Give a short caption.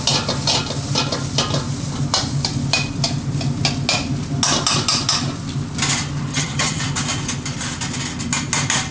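Metal spatula stirring and scraping rice in a black steel pan over a high gas flame, with many quick scrapes and clinks over the sizzle of the frying food. A steady low hum runs underneath.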